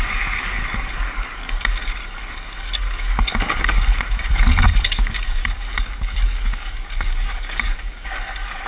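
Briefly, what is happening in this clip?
Downhill mountain bike descending a dirt and gravel trail at speed: tyres hissing and crunching over the ground, with frequent sharp rattles and knocks from the bike over bumps, and a low rumble of wind buffeting the microphone.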